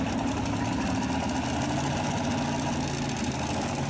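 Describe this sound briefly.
Blown (supercharged) engine of a modified two-wheel-drive pulling truck idling loudly at the starting line.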